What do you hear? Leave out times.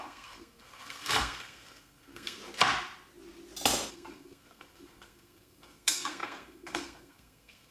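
A kitchen knife cutting pak choy on a cutting board: about six sharp knocks and clatters at uneven intervals.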